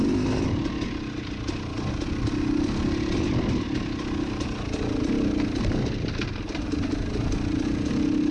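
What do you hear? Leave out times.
Dirt bike engine running on a downhill trail ride, its revs rising and falling with the throttle.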